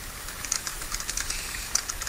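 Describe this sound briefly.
Typing on a computer keyboard: rapid key clicks in three bursts, with short pauses between them.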